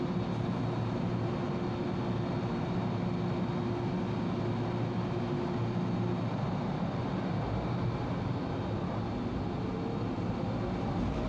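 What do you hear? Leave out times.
MTR M-Train electric multiple unit pulling out of the platform.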